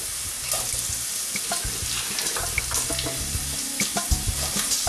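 Onions, garlic and spices sizzling in oil in a stainless steel frying pan while cubes of courgette are dropped in, with many small clicks and soft knocks as the pieces land.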